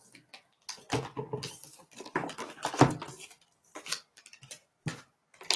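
Connection Oracle cards being dealt and laid out on a cloth reading mat on a table: soft slides, slaps and taps of card on card and card on mat. A busy run of handling comes in the first half, then a few single taps as the last cards are set down.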